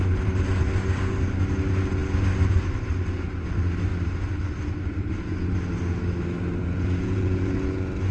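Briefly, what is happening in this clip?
Motorcycle engine running at road speed, its note stepping up and down in pitch a few times as the revs change, under a steady rumble of wind on the microphone.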